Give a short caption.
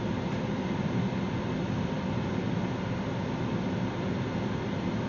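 CEM Discover-S microwave digestion system running a heating ramp at 200 W: a steady mechanical hum and whir.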